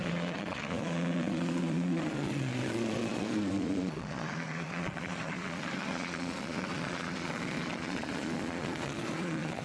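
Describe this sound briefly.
Outboard engines of Ribeye 811 rigid inflatable boats running at high speed, over the rush of water and wind.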